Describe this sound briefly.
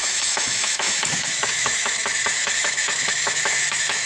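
Rube Goldberg machine running.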